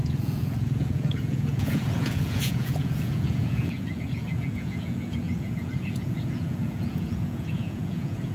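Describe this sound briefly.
A steady low engine drone, a motor running at an even speed, with a few faint clicks.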